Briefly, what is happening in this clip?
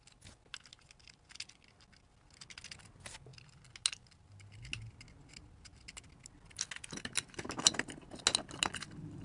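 Irregular small clicks, clinks and rattles, in bunches, from hands handling a guitar effects pedal's enclosure, jacks and circuit board, with a pair of tweezers, while it is put back together.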